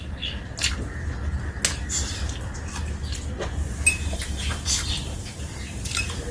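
Eating by hand: scattered small clicks and smacks of chewing, and fingers mashing rice against a steel plate, over a steady low hum.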